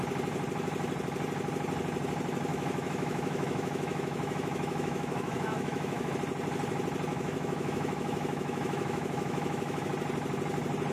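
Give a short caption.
Engine of a portable concrete mixer running steadily while the drum turns a batch of concrete.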